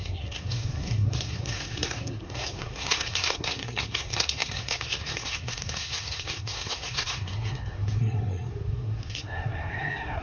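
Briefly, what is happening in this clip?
Small plastic sachets crinkling and tearing as they are handled and opened.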